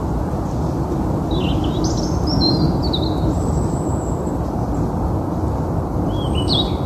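A small songbird giving two short phrases of high chirping notes, one about one and a half seconds in and one near the end, over a steady low background rumble.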